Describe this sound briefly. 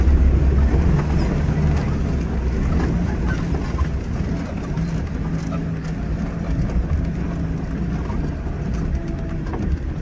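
Safari jeep driving along a dirt forest track.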